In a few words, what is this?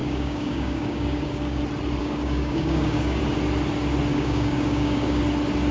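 machine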